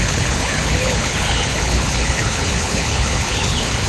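Steady outdoor ambience: a constant low rumble with a few faint, short high chirps and distant voices.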